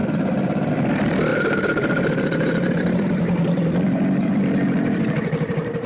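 A crocodile's long, low, rough growl with a rapid pulsing texture. It starts suddenly and cuts off after about six and a half seconds.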